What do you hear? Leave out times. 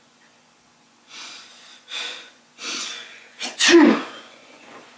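A man sneezing.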